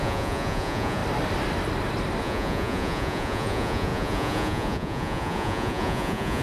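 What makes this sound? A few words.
bus engine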